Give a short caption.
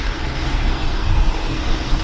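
An engine running steadily with a constant hum, under a heavy, uneven low rumble.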